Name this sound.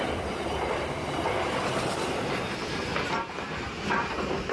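model train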